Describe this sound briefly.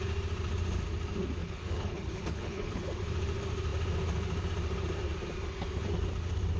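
Honda Pioneer 1000-5 side-by-side running at low speed over a rocky trail. Its engine gives a steady deep rumble that rises and falls a little with the throttle, with light knocks and rattles from the body over the rocks.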